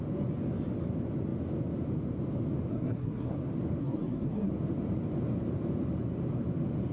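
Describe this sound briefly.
Steady roar inside the cabin of a Boeing 737-900ER climbing after take-off: its CFM56-7B turbofans and the rush of air over the fuselage, heard from a window seat behind the wing, deep and unchanging.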